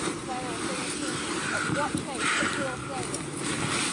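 A couple kissing, with soft wordless murmurs and breaths over a steady background hiss; a breathy burst comes about two and a half seconds in.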